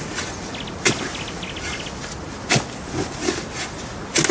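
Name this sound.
knocking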